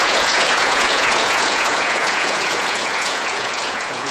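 Audience applauding steadily, slowly fading toward the end.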